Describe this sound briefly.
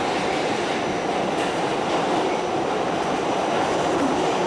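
Pullman-Standard R46 subway car running through a tunnel, heard from inside the car: a steady rumble of steel wheels on rail with scattered clicks at rail joints.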